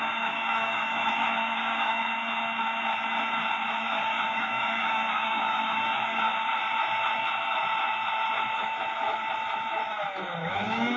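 Electric mixer grinder running steadily as it blends chunks of ash gourd into juice, a constant motor whine. Near the end its pitch wavers up and down for a couple of seconds.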